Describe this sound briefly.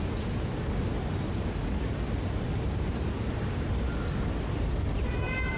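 Birds calling over a steady low outdoor rumble.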